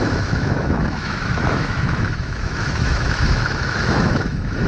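Wind buffeting a GoPro's microphone during a fast run down a groomed ski slope, a steady low rumble, mixed with the continuous hiss of sliding over packed snow.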